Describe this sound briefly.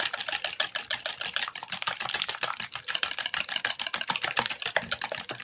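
Eggs and sugar being beaten by hand in a plastic bowl until pale: fast, faint clicking of the utensil against the bowl.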